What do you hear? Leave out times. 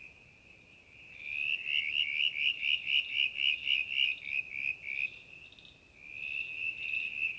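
Night-time chorus of calling animals: a steady, high-pitched pulsing chirr, repeated in long trains with brief pauses.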